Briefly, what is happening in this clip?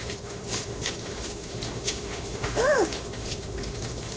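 Golden retriever puppies eating soft food from shared pans: a steady patter of small wet clicks and smacks from lapping and chewing over a low steady hum.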